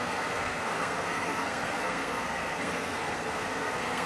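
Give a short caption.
Steady rushing air and motor hum of an electric blower running without change.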